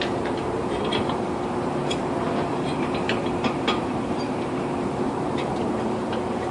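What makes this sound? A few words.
hand tools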